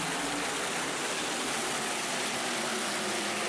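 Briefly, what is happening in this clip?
A pack of NASCAR Whelen Modified race cars' V8 engines at full throttle on a restart. Several engine notes overlap, swelling and shifting in pitch as the cars pass.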